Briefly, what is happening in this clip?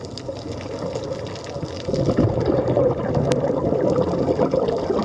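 Scuba diver breathing through a regulator underwater: a short hiss of inhaled air.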